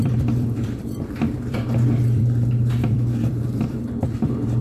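Silicone spatula stirring a thick, wet spice paste in a glass bowl, with faint irregular scrapes against the glass and a brief squeak near the end, over a steady low hum.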